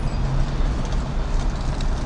Rokiškis, Lithuania, evening cityscape
not so far from municipality building...policemen came asking me what I am going to do....
Panevėžio apskritis, Lietuva, 17 February 2020, 17:55